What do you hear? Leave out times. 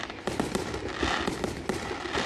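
Large fireworks display.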